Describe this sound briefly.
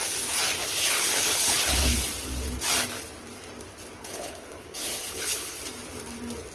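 Dosa batter sizzling and hissing on a hot flat iron tawa as it is poured and spread in circles with a steel ladle.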